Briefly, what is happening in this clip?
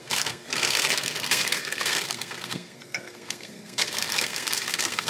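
A plastic bag of frozen broccoli crinkling in about six separate bursts as it is handled and florets are pulled out. A faint steady hum runs underneath.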